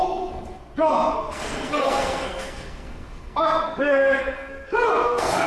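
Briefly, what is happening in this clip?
Military drill commands shouted in a run of long, drawn-out calls, one after another, echoing in a large hall.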